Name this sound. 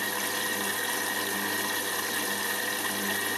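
washing machine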